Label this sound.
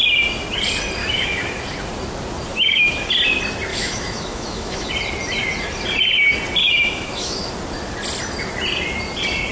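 bird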